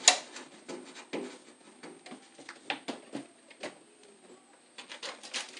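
Scattered light clicks and taps of hands working a red electrical cable into place along the side of a breaker panel, the sharpest click near the start.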